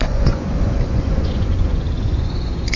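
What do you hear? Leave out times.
Steady low wind rumble on the microphone.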